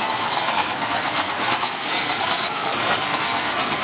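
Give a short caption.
Mil Mi-8 helicopter running on the ground, its twin turboshaft engines giving a steady high whine over the dense noise of the turning main rotor.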